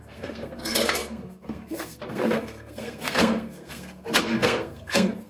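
Plastic refrigerator ice bin and its metal end bracket being handled and tipped over on a bench: a string of short knocks, scrapes and rattles, roughly one every half second to a second.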